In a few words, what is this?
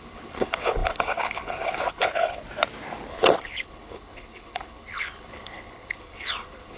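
handling noise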